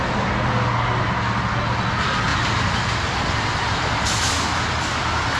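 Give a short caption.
Steel roller coaster train rumbling along its steel track, a steady low rumble with a shifting hum.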